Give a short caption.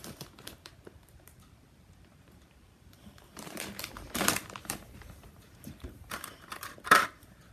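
Doritos chip bag crinkling as it is handled, in irregular bursts of crackles with short quiet gaps between them.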